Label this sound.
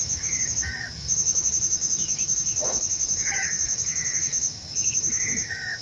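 insect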